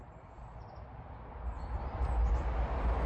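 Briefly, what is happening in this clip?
Recoil pull-starter of a BSA 50cc stationary engine being yanked.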